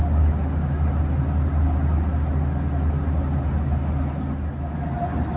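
Steady low drone of a Boeing 737-900 airliner in cruise, heard inside the cabin: engine and airflow noise.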